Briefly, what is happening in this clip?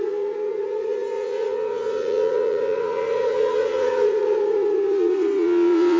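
FS&S Thunderbolt 1000AT rotating-horn warning siren sounding the attack signal.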